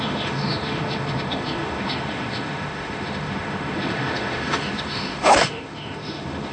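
A golf iron swung hard and striking the ball: one sharp swish and hit about five and a half seconds in, over birds chirping.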